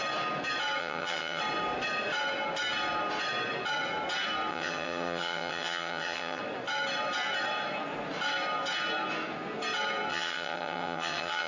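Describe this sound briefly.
Several church bells ringing together in a rapid, continuous peal, strikes crowding one on another without a break.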